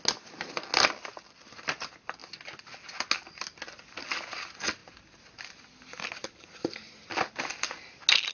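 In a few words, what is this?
plastic bag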